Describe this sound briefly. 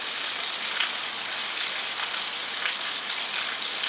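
Steady rain falling: an even hiss with faint ticks of individual drops.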